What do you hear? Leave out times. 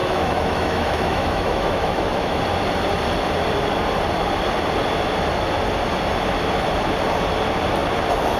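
Interior of a TTC Bombardier T1 subway car running through a tunnel: a steady, loud rumble of wheels on rail and running gear, with a faint whine.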